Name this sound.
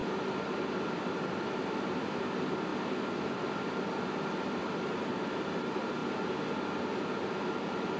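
exhaust fan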